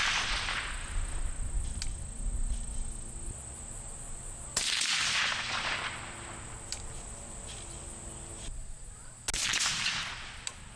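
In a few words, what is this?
rifle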